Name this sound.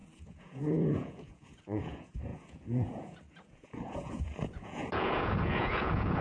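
bear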